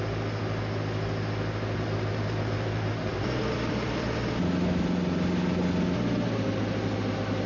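Motor boat's engine running steadily under way, a low hum with wind and water rush around it. The engine note steps up about four and a half seconds in and drops back about a second and a half later.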